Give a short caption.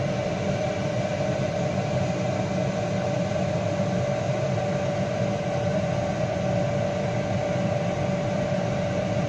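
AC Infinity Cloudline Lite 4-inch inline duct fan running steadily, with a constant motor whine over the low rush of air through the ducting.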